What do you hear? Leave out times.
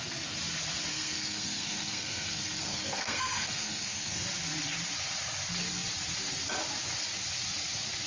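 Hot oil sizzling steadily in a frying pan.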